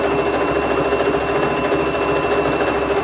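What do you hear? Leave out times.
Electric household sewing machine running steadily as it stitches a seam through layered fabric.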